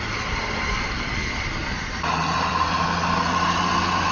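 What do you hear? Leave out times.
Road vehicle engine running steadily with traffic and road noise.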